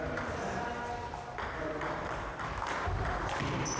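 Table tennis rally: a celluloid ball clicking off the bats and the table, a string of sharp ticks about two a second.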